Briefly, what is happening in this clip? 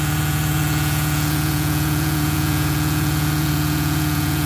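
Turbocharged Suzuki GTi 1.3 L twin-cam four-cylinder in a Geo Metro, built with forged pistons and H-beam rods, idling steadily and smoothly just after its first start following the build.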